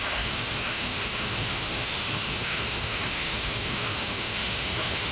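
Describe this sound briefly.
Belt-driven stone crusher and rotating drum sieve running, with crushed stone rattling through the turning screen as a loud, steady rushing noise.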